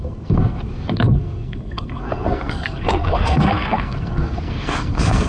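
Irregular knocks and splashes from handling on a plastic fishing kayak, with two louder thumps in the first second and a half.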